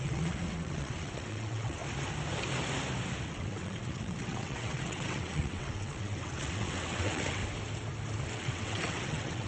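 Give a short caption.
Steady low drone of motorboat outboard engines running on the inlet, with wind buffeting the microphone and choppy water washing.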